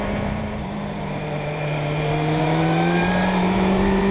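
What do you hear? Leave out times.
Suzuki Bandit 600's inline-four engine running under way, its pitch rising and falling with the throttle and dipping sharply for a moment at each gear change.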